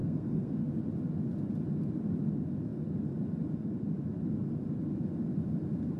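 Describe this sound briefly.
Jet airliner cabin noise on final approach with the flaps extended: a steady low rumble of engines and airflow, with a faint steady hum above it.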